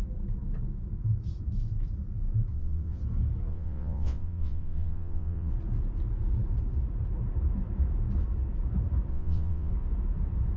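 Steady low tyre and road rumble heard inside the cabin of an electric Tesla Model 3 as it drives along a street.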